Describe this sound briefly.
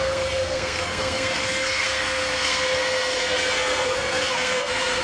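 Airbus A400M Atlas's four TP400-D6 turboprops running as the aircraft taxis along the runway. A loud, steady drone with a high whine that sinks a little in pitch as it moves past.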